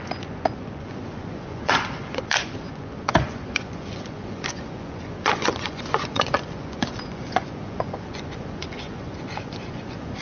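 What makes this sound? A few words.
wood sawing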